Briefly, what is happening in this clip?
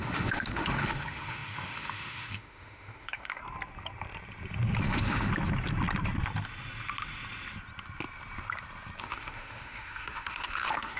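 Scuba diver breathing through a regulator underwater.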